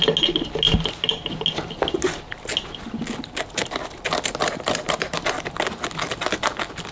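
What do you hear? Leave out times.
Four guinea pigs chewing and crunching a slice of watermelon, a dense run of small clicks and crunches.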